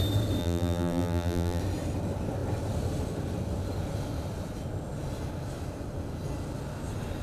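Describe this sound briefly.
Norfolk Southern double-stack intermodal train rolling past close by: a steady rumble of container well cars on the rails, with thin, high wheel squeals coming and going.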